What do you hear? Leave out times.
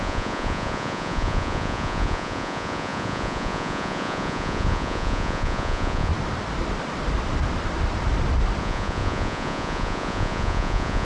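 Wind buffeting the microphone.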